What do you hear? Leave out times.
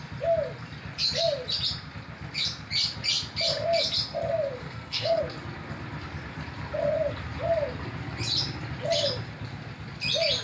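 Spotted dove cooing.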